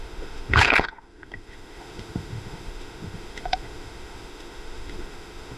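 Water splashing as the camera plunges below the sea surface about a second in, then muffled underwater sound with a few faint clicks.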